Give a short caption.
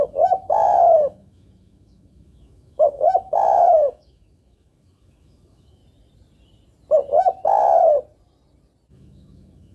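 Female spotted dove cooing to call a male.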